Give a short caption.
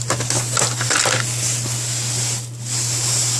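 Handling noise from unpacking and plugging in a USB charging cable: many sharp clicks and taps with stretches of plastic rustling from its clear plastic package, over a steady low hum.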